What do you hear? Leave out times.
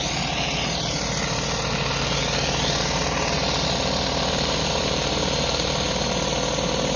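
Pressure-washer rotary surface cleaner spinning over concrete, high-pressure water hissing under its hood as it strips dirt and mould, over the steady running of the pressure washer's engine. The hiss shifts in tone now and then as the cleaner is moved.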